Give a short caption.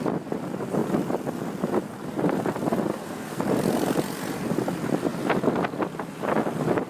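Moving car's road and engine noise, with wind gusting unevenly over the microphone held at the open window.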